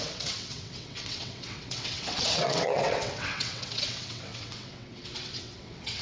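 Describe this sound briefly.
Pit bulls and a Belgian Malinois play-growling and snarling in a tug-of-war over a Kong toy.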